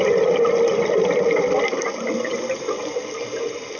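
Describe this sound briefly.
Scuba diver's own breathing through a regulator underwater.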